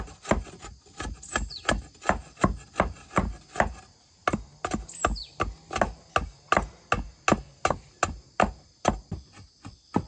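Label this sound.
machete chopping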